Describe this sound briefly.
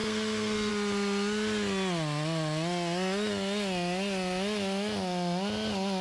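Two-stroke chainsaw cutting into the base of a larch trunk. It idles.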